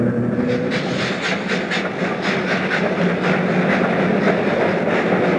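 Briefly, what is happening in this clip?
Rail vehicles running in a series of changing sound segments.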